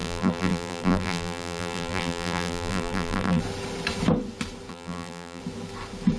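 A paper airplane's sheet is handled and creased by hand, making scattered paper crinkles and taps; the sharpest comes about four seconds in. A steady faint hum runs underneath.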